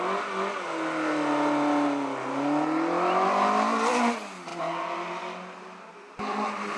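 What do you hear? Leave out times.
Race car engines revving and accelerating in a string of short clips joined by abrupt cuts.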